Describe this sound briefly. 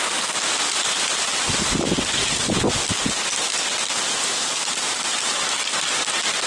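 Mackerel on skewers sizzling over hot charcoal in a mangal grill: a steady sizzle with scattered sharp crackles and pops.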